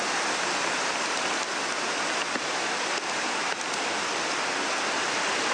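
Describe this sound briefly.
River in flood, brown floodwater rushing and churning through a stone-walled channel and under a bridge.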